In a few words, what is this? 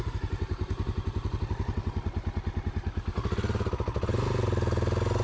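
motorcycle engine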